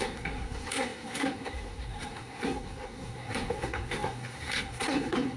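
A 3.5-inch hard drive being pushed into the bay of a plastic hard-drive docking station: a series of hard clicks and knocks, the loudest few coming close together near the end as the drive seats.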